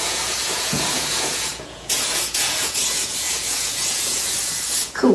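Aerosol cooking spray hissing as it is sprayed into a metal baking pan to grease it, in a long burst, a short pause about one and a half seconds in, then further spurts. A brief voice sound comes near the end.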